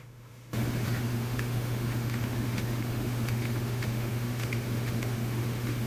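Canon XA20 camcorder's zoom being driven with its zoom rocker held down: a steady motor hum that starts suddenly about a second in, with faint irregular ticks from the rocker switch, which still makes a little noise after its repair.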